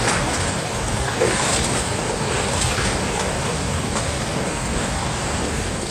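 Shallow rocky river rushing steadily, with a few short knocks and rustles of footsteps on the bank.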